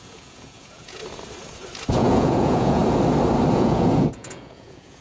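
Hot-air balloon's propane burner firing one blast of about two seconds, a loud even rush that starts and cuts off abruptly.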